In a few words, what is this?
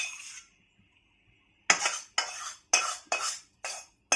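spoon on pan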